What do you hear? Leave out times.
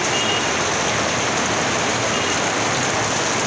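Heavy monsoon rain falling hard and steadily, a dense even hiss of rain on surfaces, with runoff pouring from an overhead awning.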